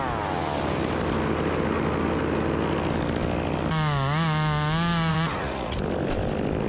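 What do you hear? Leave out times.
Gas top-handle chainsaw cutting wood, revved to full throttle and bogging slightly under load in five bursts, dropping back to a steady idle in between.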